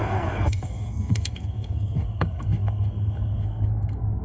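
Heat gun blowing as it shrinks a heat-shrink connector over spliced wires, cutting off suddenly under a second in. A few light clicks and taps follow over a low steady hum.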